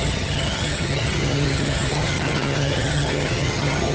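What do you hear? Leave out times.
Several 1/12-scale GT12 electric RC cars lapping a carpet track, their motors whining up and down in pitch as they accelerate and slow.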